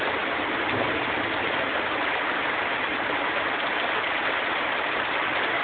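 Steady, even hiss of rain falling during a thunderstorm.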